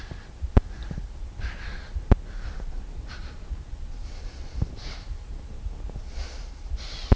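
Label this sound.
breathing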